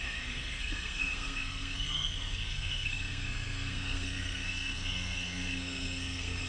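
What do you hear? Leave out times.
Blade mCX2 ultra-micro coaxial RC helicopter in flight: its two micro coreless motors whine and the rotors whir steadily.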